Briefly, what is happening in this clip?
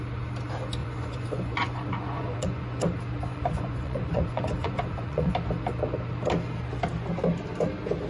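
Irregular small metallic clicks and taps of a screwdriver and screws being worked at the terminals inside a Sol-Ark 12K inverter cabinet, over a steady low hum.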